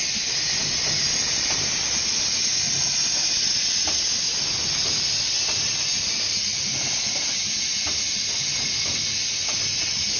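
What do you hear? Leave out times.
Vertical form-fill-seal bag-making packaging machine running: a steady hiss, with a low hum that comes and goes as it cycles and faint clicks.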